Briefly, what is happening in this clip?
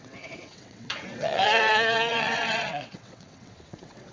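Sheep bleating.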